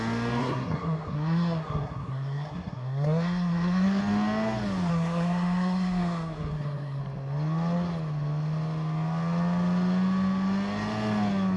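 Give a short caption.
Ski-Doo snowmobile engine revving.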